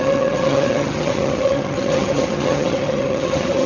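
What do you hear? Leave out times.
R143 subway car running at speed, heard from inside the car as it crosses a steel bridge.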